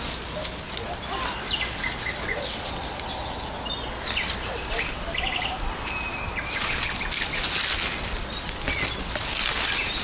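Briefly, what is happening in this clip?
Insects chirping in a continuous high, rapidly pulsing trill across an open summer field, with a few short clicks and rustles of plants being handled and faint bird chirps.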